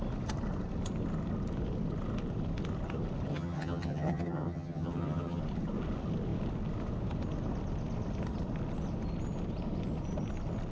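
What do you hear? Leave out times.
Calibre Bossnut mountain bike riding fast down a gravel woodland track: steady tyre rumble and wind on the microphone, with frequent small clicks and rattles from the bike over bumps.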